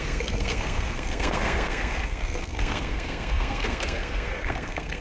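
Wind buffeting the microphone over the rumble of a hardtail electric mountain bike's 2.8-inch plus tyres rolling fast over a dirt trail, with a few short knocks as the bike rattles over bumps.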